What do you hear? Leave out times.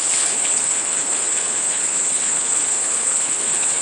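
Steady, high-pitched drone of insects.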